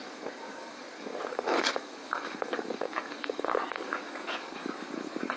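Two puppies play-biting each other: a scatter of sharp mouth clicks and smacks, the loudest about one and a half seconds in, followed by a quick cluster over the next couple of seconds.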